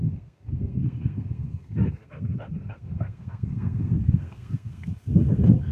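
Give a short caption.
A dog breathing and sniffing close by, with wind gusting on the microphone in irregular low bursts.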